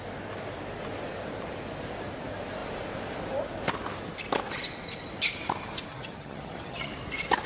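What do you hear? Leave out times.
Tennis rally on a hard court.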